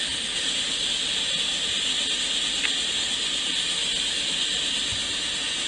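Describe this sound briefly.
Steady hiss of a Coleman 400A single-burner camp stove running under a kettle of water at a full boil.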